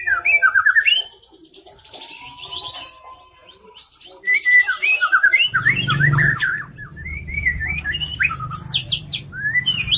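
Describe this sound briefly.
A young, spotted-plumaged ('trotol') white-rumped shama sings loud, varied phrases of quick sweeping notes and rapid trills, in bursts with short pauses between them.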